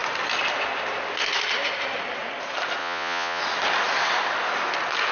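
Ice hockey play on a rink: skate blades scraping the ice and a few sharp clacks of sticks and puck, about half a second in, around one and a half seconds in, and about five seconds in, over distant voices.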